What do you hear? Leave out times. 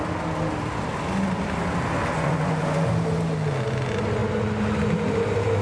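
Ferrari and Lamborghini supercar engines revving as the cars drive slowly past one after another, the engine note rising and falling with throttle blips, with people talking in the background.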